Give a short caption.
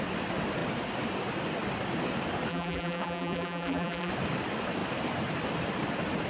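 Steady rushing of a waterfall: a constant, even roar of falling water.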